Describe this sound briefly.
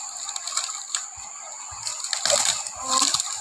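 Footsteps and rustling in dry grass and dead leaves.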